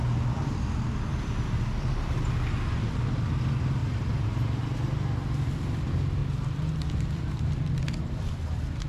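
Steady street traffic noise with a constant low rumble, and a few sharp clicks near the end.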